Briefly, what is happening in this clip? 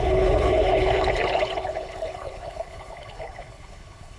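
Underwater sound of a small remote-controlled survey boat passing overhead: a steady motor whine over a low rumble and churning water.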